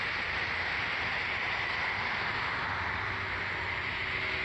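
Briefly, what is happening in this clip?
Steady running noise heard from inside a moving train.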